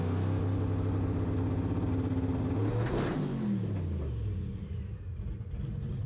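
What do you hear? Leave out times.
Twin-turbo big-block Chevy V8 in a C10 truck idling with a lumpy beat.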